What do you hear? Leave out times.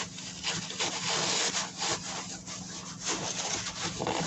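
Foam pad and fabric cover rustling and rubbing as the foam is worked into a striped fabric cat-bed cover by hand, irregular, with a few sharper knocks.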